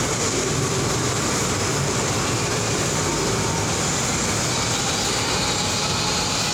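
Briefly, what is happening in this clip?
Steady, even rumbling background noise in a large indoor hall.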